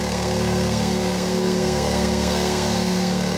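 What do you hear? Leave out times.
A loudspeaker playing a steady low tone with several overtones, driving a cornflour-and-water mixture that jumps on its cone.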